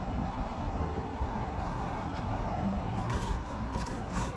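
Steady low background rumble, with a few faint scratches in the second half as a marking tool is drawn along the edge of a metal square onto the wood.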